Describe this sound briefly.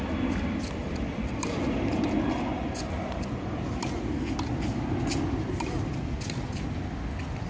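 Tennis rally on a hard court: racquet strikes and ball bounces as repeated short, sharp pops, over a steady low rumble that is the loudest sound.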